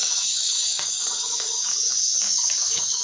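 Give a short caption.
Live-steam model plant of a Stuart beam engine and Stuart 501 boiler under a propane burner, giving a steady high hiss with faint, irregular ticks and clicks.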